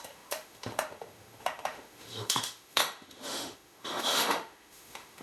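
Plastic case of a handheld shot timer being taken apart by hand with a small screwdriver: a run of small clicks and clinks of plastic parts and tiny screws, the sharpest about three seconds in, then a longer scraping rattle about four seconds in.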